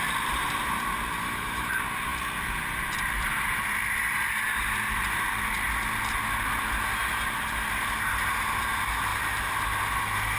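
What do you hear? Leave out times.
Road traffic heard from a moving bicycle: motorcycle and other vehicle engines passing close by, swelling and fading several times over a steady road rumble.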